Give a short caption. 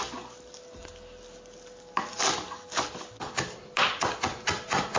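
Kitchen knife chopping fresh mint and coriander leaves on a chopping board.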